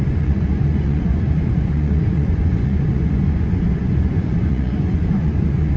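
Steady low rumble of engine and airflow noise inside the cabin of a Boeing 787-8 on its low approach, heard from a seat beside the wing and its GEnx engine.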